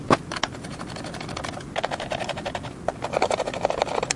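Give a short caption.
Guitar pedal's back plate being set on its enclosure and its screws driven in with a screwdriver: a few sharp clicks and knocks.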